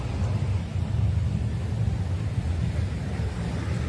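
Steady rushing seashore noise over a low, fluttering rumble, from wind and surf on the beach.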